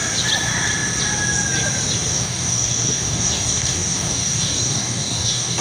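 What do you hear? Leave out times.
Steady high-pitched drone of insects such as crickets.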